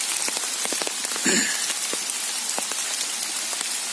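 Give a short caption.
Steady rain falling on trees and wet leaf litter: an even hiss dotted with many separate drop ticks.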